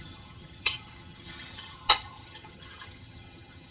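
Spoons and forks clinking against plates as two people eat: two sharp clinks, about a second in and about two seconds in, the second louder.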